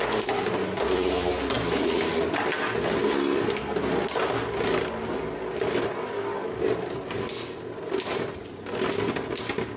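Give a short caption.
Two Beyblade Burst spinning tops, Infinite Achilles and Super Ragnaruk, whirring as they spin in a plastic stadium, with frequent sharp clicks as they strike each other and the walls.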